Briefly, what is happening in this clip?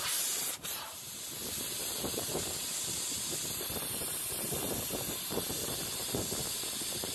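Air hissing steadily out of a Toyota Land Cruiser's tyre valve as the tyre is deflated for driving on sand.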